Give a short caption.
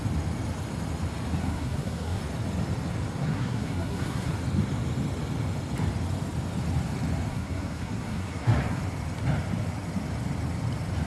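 Freight train of autorack cars rolling past, a steady low rumble of wheels on rail.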